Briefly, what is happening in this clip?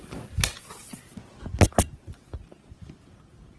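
The recording phone or camera being picked up and moved by hand: rubbing and rustling on the microphone with a series of clunks.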